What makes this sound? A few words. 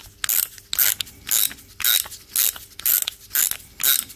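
ratchet wrench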